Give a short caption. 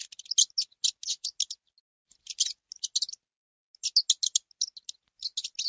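Mouse squeaks, high-pitched, coming in quick chattering clusters with short silences between.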